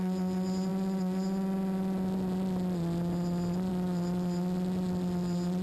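Quadcopter's Sunny Sky 2216 brushless motors and propellers running in flight, a steady high hum. The pitch dips slightly about two and a half seconds in and comes back up a second later as the throttle eases and returns.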